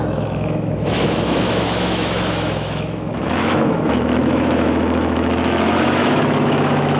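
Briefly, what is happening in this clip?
Tracked armoured vehicle's engine running with a steady drone.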